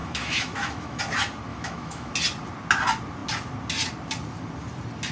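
A utensil stirring and tossing a cut vegetable salad in a plastic bowl: irregular scraping and clattering strokes, with a sharper knock about three seconds in.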